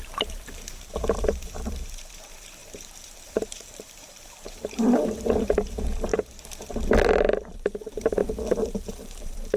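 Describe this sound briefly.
Water sloshing and bubbling at and just below the surface, picked up by a camera on a speargun, with irregular knocks and clicks of handling.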